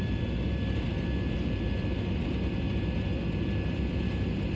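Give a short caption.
Cabin noise of a jet airliner during its takeoff roll and lift-off.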